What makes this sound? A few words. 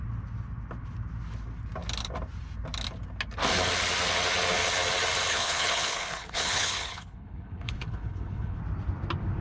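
power tool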